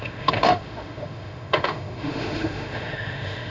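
Diecast model cars being handled and set down on a display turntable: a sharp click about half a second in and a lighter one near two seconds, then only faint background noise.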